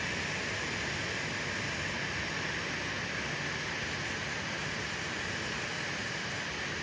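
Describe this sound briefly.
Boeing 737-800's CFM56-7B jet engines running at idle: a steady, even jet roar with a strong hiss in the upper middle range.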